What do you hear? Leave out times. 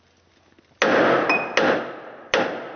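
Hammer striking the side of a torch-heated steel steering arm to break a worn drag link's tapered ball-joint stud loose.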